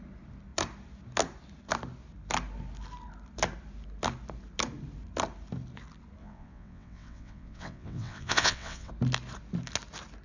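Purple glitter slime, made from Elmer's glitter glue and Ariel liquid detergent, being poked and pressed with fingers, giving a series of sharp pops and clicks, one or two a second, with a quick cluster of them past the middle.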